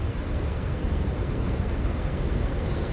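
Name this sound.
songbird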